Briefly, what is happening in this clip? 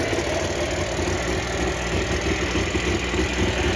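FSM Syrena 105's 842 cc three-cylinder two-stroke engine idling steadily.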